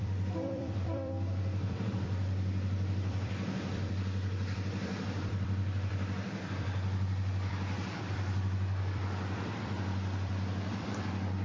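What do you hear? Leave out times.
Norfolk Southern diesel freight locomotives running past with a steady low engine drone.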